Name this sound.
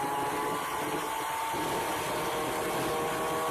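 bus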